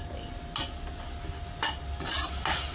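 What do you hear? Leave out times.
Metal spoon stirring minced garlic and ginger in a nonstick pan, clinking and scraping against the pan in about ten irregular sharp knocks.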